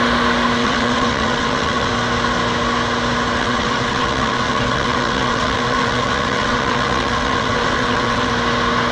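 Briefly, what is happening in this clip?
Microwave oven running: a steady, unchanging hum with a constant low buzzing tone under a noisy whir.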